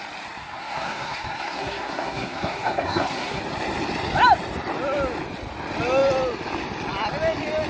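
Short, repeated shouted calls from the drivers urging on a yoked pair of Ongole bulls as they drag a weighted tyre. Under them runs a steady rough noise from the tyre scraping over concrete. The loudest calls come about halfway through and a second and a half later.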